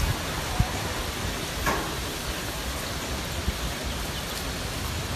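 Steady outdoor background noise with light wind in garden plants. There are a few low wind bumps on the microphone near the start and a faint click about one and a half seconds in.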